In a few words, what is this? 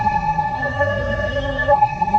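level crossing alarm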